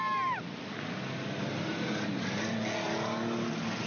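Junk race cars' engines running and revving together on a dirt track. A loud, high held note ends about half a second in.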